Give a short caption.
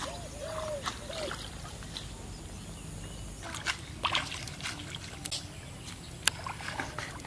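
Outdoor ambience.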